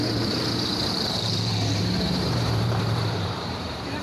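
A motor vehicle's engine running nearby, a low hum that builds toward the middle and falls away shortly before the end, over a steady high-pitched hiss.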